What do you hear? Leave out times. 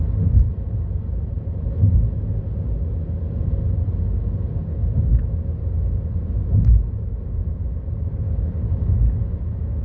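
Car driving, heard from inside the cabin: a steady low rumble of engine and tyres on the road.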